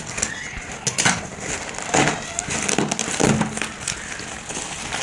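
Scissors snipping through the cloth wrapping of a parcel, then the cloth and the tape-wrapped package inside rustling and crinkling as they are pulled apart, with a few louder handling noises near the middle.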